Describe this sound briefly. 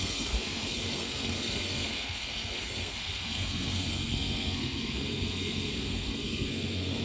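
Steady drone of the small engines on motorized backpack sprayers, spraying mist over young corn; the sound slowly grows fainter.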